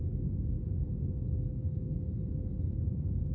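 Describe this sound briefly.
Cabin noise of an Airbus A321neo in flight, heard from a window seat by the wing: a steady roar of airflow and its Pratt & Whitney PW1133G geared turbofans.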